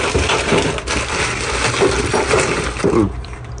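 Plastic bags of parts crinkling and rustling, with short light clicks and knocks from the parts and plastic bins being rummaged through.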